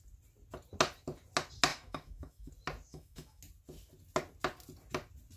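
Spatula tapping and scraping against a skillet while chopping raw ground turkey into crumbles: a string of irregular sharp clicks, about three a second, with a brief pause a little before four seconds in.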